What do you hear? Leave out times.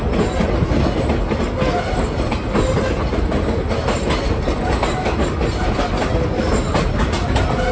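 Former Union Pacific caboose rolling along the track: a steady rumble and rattle of the car with its wheels clicking over the rails.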